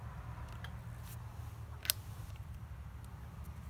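A single sharp click about halfway through from the brake lever's lock on an Alinker walking bike as the lever is worked, with a few fainter ticks before it. A steady low rumble runs underneath.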